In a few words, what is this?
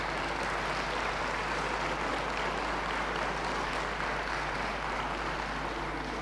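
applause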